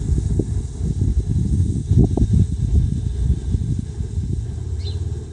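Low, uneven rumble on the microphone, with one brief louder bump about two seconds in.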